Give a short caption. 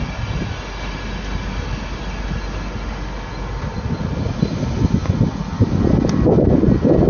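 East Coast InterCity 225 train of Mark 4 coaches, led by driving van trailer 82208, running past along the platform: irregular wheel knocks and rumble over the rails with a faint steady whine.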